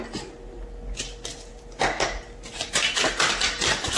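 A deck of tarot cards being shuffled by hand: a quick run of sharp card snaps beginning about halfway through, around five a second.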